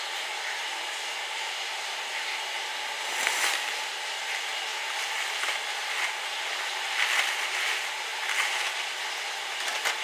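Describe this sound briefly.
Thin plastic shopping bag crinkling and rustling in irregular bursts as it is handled and opened, over a steady background hiss.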